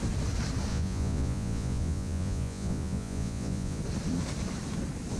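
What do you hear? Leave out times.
Wind buffeting the microphone inside an ice-fishing tent: a steady low rumble that doesn't let up.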